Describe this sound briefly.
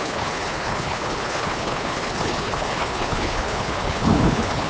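Steady rain, with low rumbles of thunder rising out of it a few times.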